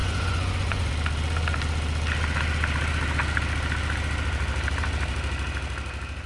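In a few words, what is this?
motorcycle engine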